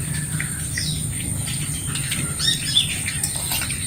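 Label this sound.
bird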